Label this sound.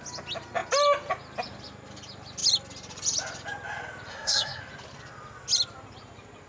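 chicken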